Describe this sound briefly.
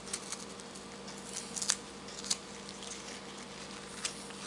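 Whittling knife cutting into a small wood carving.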